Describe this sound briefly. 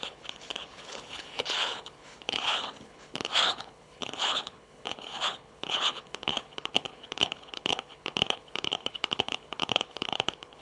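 Long fingernails and tarot cards: slow scraping strokes of nails and card across a laminated card face.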